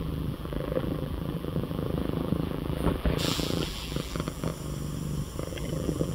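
Domestic cat purring softly and steadily, a low rapid rumble.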